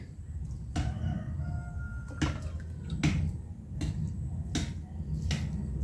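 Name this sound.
rooster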